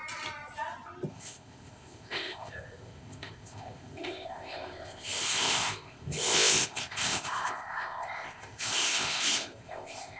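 Chalk drawn along a wooden straight ruler across cotton print fabric to mark a pattern line: three short scraping strokes in the second half, the last near the end.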